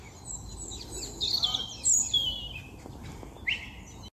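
Songbirds chirping and singing faintly, with quick high chirps and sliding whistled notes, one louder about two seconds in, over a low steady outdoor rumble.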